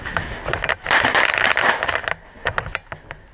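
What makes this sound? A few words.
footsteps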